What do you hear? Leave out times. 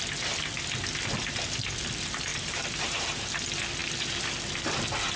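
Hot oil in a frying pan sizzling and crackling steadily as food deep-fries, with a faint steady hum underneath.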